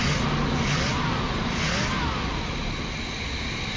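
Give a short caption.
Carbureted motorhome V8 starting on the choke after sitting, heard from the cab with the engine cover off.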